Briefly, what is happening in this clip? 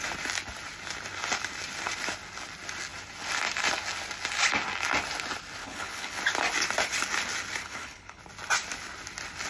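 Bubble wrap being pulled open and handled to unwrap a parcel, crinkling and rustling with irregular crackles.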